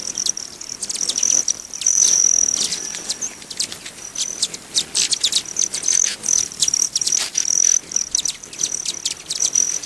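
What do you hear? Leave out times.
A crowd of hummingbirds feeding and squabbling at a nectar feeder: many short, sharp, high chips and squeaks over a steady high-pitched trill.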